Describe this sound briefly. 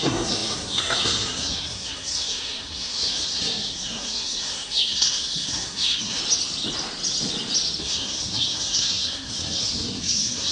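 A flock of small birds chirping nonstop, a dense chatter of short high chirps, with faint hoofbeats of a horse cantering on sand footing underneath.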